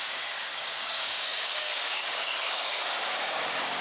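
Boeing 777-300ER's GE90 turbofan engines heard from beside the runway as the airliner flares and touches down. The jet noise is steady, with a high whine over it.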